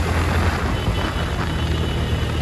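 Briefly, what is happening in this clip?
Motorcycle engine running under way.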